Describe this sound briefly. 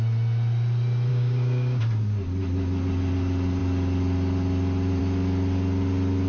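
Subaru rally car's engine heard from inside the stripped cabin, pulling slowly up through the revs under light load.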